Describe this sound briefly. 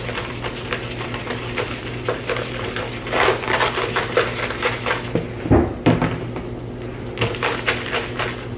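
Canning and pickling salt poured from its cardboard box into a plastic storage container: a grainy, crackling hiss of falling salt that comes in spells and runs most steadily in the latter half.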